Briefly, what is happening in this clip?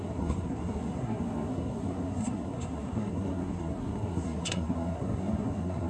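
Steady low hum and hiss of background noise, with a few faint clicks.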